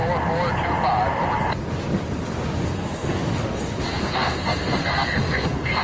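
Scanner radio transmission ending with the call number "4425" and cutting off abruptly a little under two seconds in as the squelch closes, over the steady rumble of an EMD GP40-2 diesel locomotive moving slowly on the track. About four seconds in the radio opens again with hiss and a voice.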